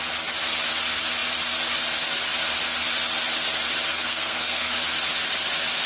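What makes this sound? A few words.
rotary hammer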